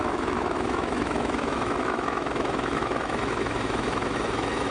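Border Guard rescue helicopter flying close by: loud, steady rotor and engine noise with a rapid, even beat of the rotor blades.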